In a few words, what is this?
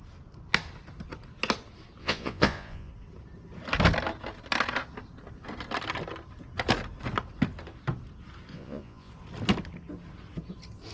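fishing gear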